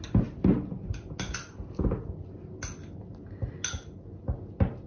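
Metal spoon stirring a thick filling in a small glass bowl, with irregular clinks and scrapes against the glass, the sharpest about two-thirds of a second in.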